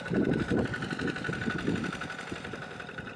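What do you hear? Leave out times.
Single-cylinder diesel engine of a two-wheel walking tractor running steadily under load as it ploughs a flooded rice paddy on steel cage wheels.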